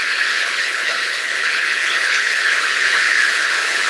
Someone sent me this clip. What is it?
Bowers Marsh SoundScape
Soundscape recorded at Bowers Marsh, Essex, UK in the early afternoon of 24/06/2022. Black-headed gulls can be heard throughout. Other birds include greylag goose, Canada goose and coot, plus some others.
This was a very windy day.
Recorded with a parabolic mic attached to a Zoom F6.
ambient, birds, nature, RSPB